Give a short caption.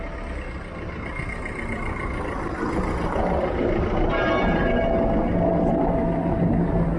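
A church bell tolling slowly.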